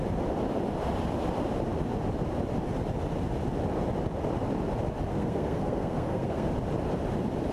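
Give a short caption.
Steady wind rush over the microphone of a motorcycle at road speed, with the bike's engine and tyre noise underneath.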